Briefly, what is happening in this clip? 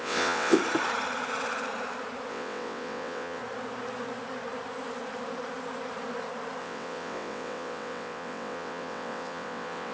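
Honey bees buzzing steadily around an opened, dead hive that robber bees are emptying.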